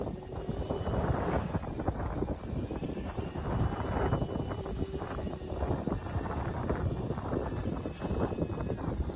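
Fishing boat's engine running with a steady low drone, with faint high whining tones that waver slightly in pitch.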